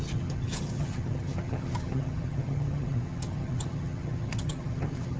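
Scattered faint plastic clicks and ticks as a trading card is slid into a rigid plastic top loader and handled, over a low steady hum.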